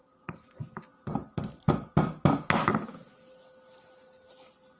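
Marble pestle pounding black peppercorns in a marble mortar: a quick run of sharp knocks, about three a second, that stops about three seconds in.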